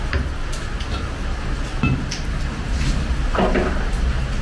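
Kitchen handling sounds: a few sharp clinks of metal pots or utensils, one about two seconds in with a short metallic ring, and a brief scraping rattle near the end, over a steady low hum.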